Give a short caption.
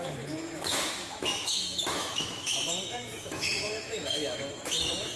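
Badminton doubles rally: sharp smacks of rackets hitting the shuttlecock and short squeaks of shoes on the court, with spectators' voices and shouts throughout.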